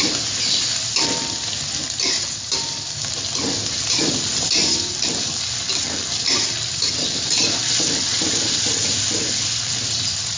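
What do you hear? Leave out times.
Chopped onion, garlic and chillies sizzling in hot oil in a wok, a steady frying hiss.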